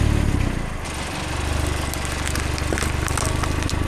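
A car engine running steadily at low speed as a tyre rolls over a row of plastic tubs. Sharp cracks come in the second half as the plastic splits and gives way.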